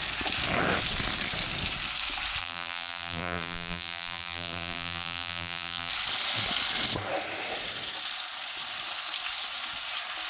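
Flour-coated pike pieces frying in hot vegetable oil in a pan: a steady sizzle, with two louder bumps about a half and three seconds in as pieces are pushed and laid into the pan by hand.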